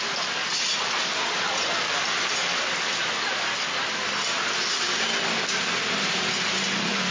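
Takoyaki sizzling and bubbling in oil in the wells of a takoyaki griddle: a steady crackling hiss. Faint voices murmur behind it.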